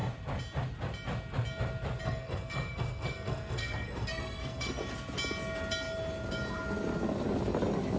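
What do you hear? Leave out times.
Norfolk & Western J-class 611 steam locomotive working past, its chime whistle sounding in blasts over rhythmic exhaust chuffs.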